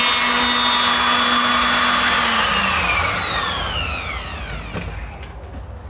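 Small handheld router running at full speed with a steady high whine, then switched off about two seconds in. The whine falls in pitch as the motor spins down and dies away about two and a half seconds later.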